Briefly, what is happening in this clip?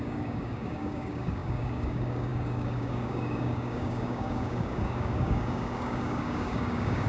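Liebherr R 976 crawler excavator working, its big diesel engine running with a steady deep hum.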